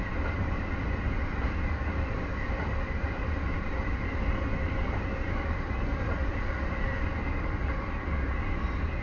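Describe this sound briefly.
E231-series electric commuter train running, heard from the driver's cab: a steady rumble of wheels on rail with thin whining tones.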